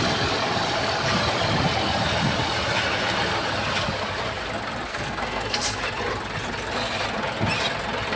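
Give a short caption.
Diesel engine of heavy earthmoving machinery running steadily.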